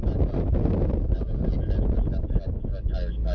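Low rumble of engine, tyre and wind noise inside the cabin of a BMW being driven at speed around a race track. About two and a half seconds in, the engine settles into a steady drone.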